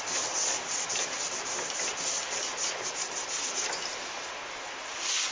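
A cloth rag rubbing wood stain onto a bare wooden crossbow stock in quick back-and-forth strokes, which stop about four seconds in. One more single swipe comes near the end.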